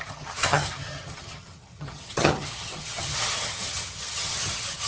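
Two dull knocks about a second and a half apart, then a soft rustling, like objects being handled on a table.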